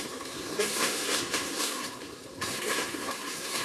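Sofrito sizzling and bubbling in hot oil in an electric multicooker pot, with light crackling throughout.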